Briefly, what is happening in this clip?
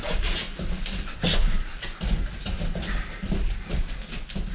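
Boxing sparring: irregular thuds and slaps of gloves landing, shoes scuffing on the rubber mat, and short sharp exhales with the punches.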